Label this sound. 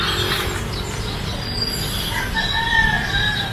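rooster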